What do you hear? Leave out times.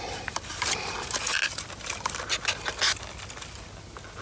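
Rustling and crunching of movement through long grass.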